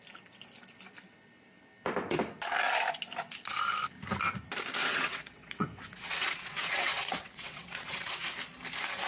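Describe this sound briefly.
Papery onion skin crackling as an onion is peeled with a knife.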